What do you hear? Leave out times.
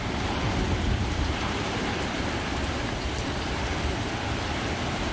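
Heavy rain pouring steadily during a thunderstorm, with low rumbles of thunder swelling now and then.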